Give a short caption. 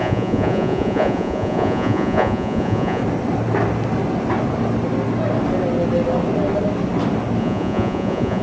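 Steady low mechanical hum and rumble of commuter-rail station machinery, with scattered light clicks and knocks.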